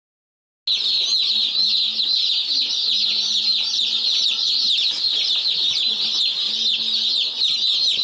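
A flock of baby broiler chicks peeping continuously, many high-pitched cheeps overlapping, starting about half a second in.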